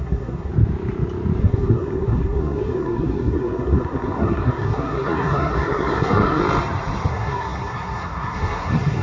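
Go-kart engine running at rising revs, its pitch climbing steadily for about six seconds before it fades away about six and a half seconds in. Wind buffets the microphone throughout.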